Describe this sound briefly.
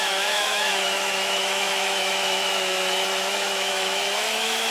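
STIHL chainsaws, the MS 261C petrol and the MSA 300 battery saw, cutting down through a large log at full power. They run steadily.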